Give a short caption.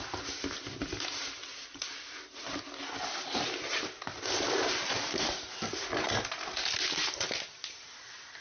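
Packaging of a diamond-painting canvas crinkling and rustling as it is opened and the canvas is unwrapped.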